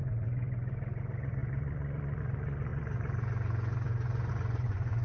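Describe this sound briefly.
Compact tractor's diesel engine running steadily, driving a homemade PTO-powered post-hole auger boring into soil.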